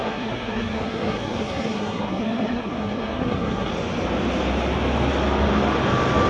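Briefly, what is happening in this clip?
Caterpillar hydraulic excavator's diesel engine running steadily as a constant drone while the machine works.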